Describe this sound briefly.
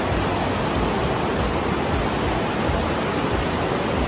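Glacial river water rushing through a narrow rock gorge as a steady, even noise.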